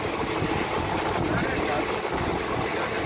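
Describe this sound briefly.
Passenger train running at speed, heard from an open coach door: irregular knocking and clatter of the wheels over the rails, mixed with the rush of a long goods train of open wagons going by on the next track.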